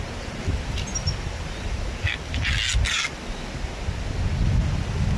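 Hands rustling a solid PVA bag of carp bait as it is twisted and tied closed, in two short bursts about three seconds in, over a low wind rumble on the microphone.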